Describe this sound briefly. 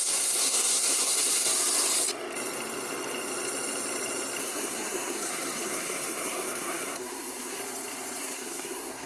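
Wood lathe running with a steady hum and a few handling clicks.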